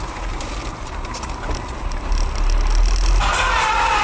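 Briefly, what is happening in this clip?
Vehicle driving over a rutted dirt track, heard from inside the cab: a low rumble with scattered knocks and rattles.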